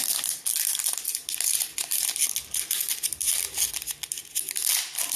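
Trading card pack wrapper crinkling as it is handled and torn open, with irregular sharp crackles.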